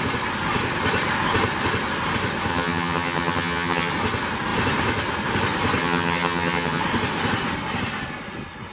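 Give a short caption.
Express train of LHB coaches hauled by a WAP7 electric locomotive passing close at speed.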